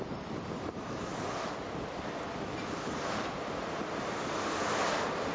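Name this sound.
monorail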